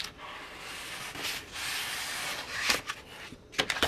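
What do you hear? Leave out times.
Sheets of paper handled and slid on a wooden desk: rustling and light taps.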